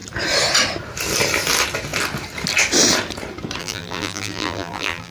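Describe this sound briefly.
Close-up eating sounds from two people eating spicy crab noodle soup: chewing and crunching, sucking meat from crab shells, and spoons and forks clinking against ceramic bowls.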